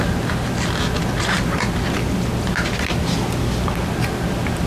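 Paper sticker sheet handled and a sticker peeled off its backing: soft papery rustles and light clicks, with two sharper clicks near the middle.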